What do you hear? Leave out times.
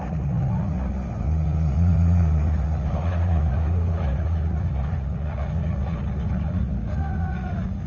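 Tracked all-terrain vehicle's engine running, its pitch rising and falling as the driver works the throttle to crawl across bog.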